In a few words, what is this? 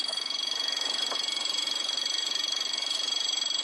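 train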